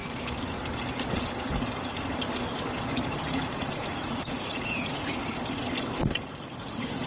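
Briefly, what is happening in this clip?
Small songbirds calling.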